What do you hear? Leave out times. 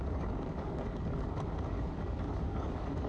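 LEGO train wagons rolling past right beside the microphone, plastic wheels rumbling and clattering on plastic track in a loud continuous rumble that swells and eases as the cars go by.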